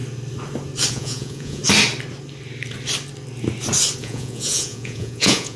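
Two dogs play-fighting: a string of short, sharp dog sounds, the loudest about two seconds in and another strong one near the end.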